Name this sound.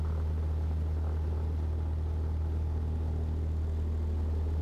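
aircraft engine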